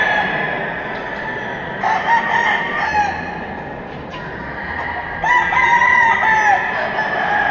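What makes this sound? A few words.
rooster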